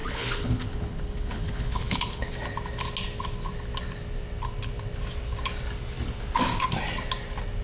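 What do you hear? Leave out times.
Metallic clicks and clinks from a screwdriver turning out the slotted screws of a 1951 Vincent Rapide's clutch and the loose metal parts being handled and lifted out. A faint steady hum lies underneath.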